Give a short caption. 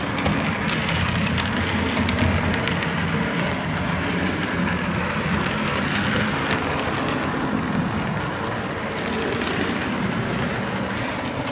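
Model camel-class steam locomotive and tender running along the layout track.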